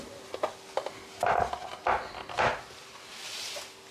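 A glass baking dish on a wooden serving board being set down on a table: three loud knocks of wood and glass, with a few lighter clicks before them, then a short soft sliding rub as the board is pushed into place.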